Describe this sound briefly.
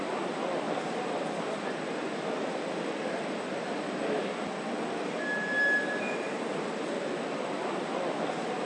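Car-factory line noise: a low rumble with repeated clunks and swells as a car body is carried along the assembly conveyor.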